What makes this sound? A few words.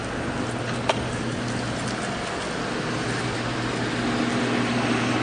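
machine hum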